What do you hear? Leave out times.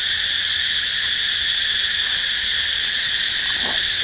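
Steady, high insect chorus, cicadas or crickets droning without a break.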